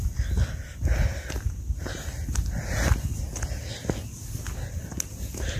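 Footsteps on an asphalt path, about two steps a second, over a low rumble on the phone's microphone.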